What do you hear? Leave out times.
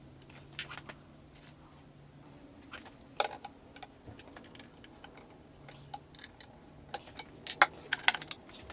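Scattered metallic clicks, clinks and knocks of aluminium frame parts, screws and hex keys being handled and fitted while assembling a desktop CNC router.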